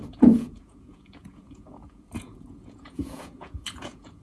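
Close-up chewing of a mouthful of fresh vegetable salad: small irregular crunches and wet mouth clicks, with a short voiced sound about half a second in.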